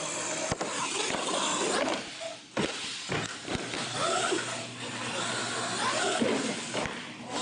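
Radio-controlled monster truck driving hard on a concrete floor, its motor whine rising and falling with the throttle over tyre noise. Several sharp knocks come through as it hits ramps and lands.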